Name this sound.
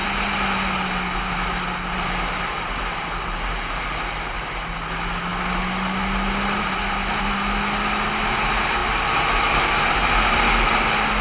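car engine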